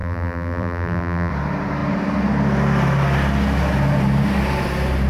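A motor vehicle's engine passing by, growing louder to a peak about three seconds in and then easing off.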